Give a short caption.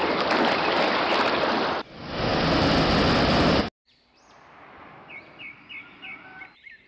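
Birds chirping in repeated short calls over a quiet outdoor background.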